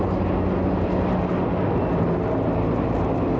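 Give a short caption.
Military helicopters (Z-20, Z-8L and Z-10) flying past in formation: a loud, steady turbine and rotor noise with a low hum underneath.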